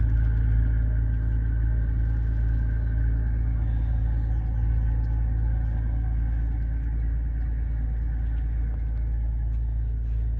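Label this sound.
boat engine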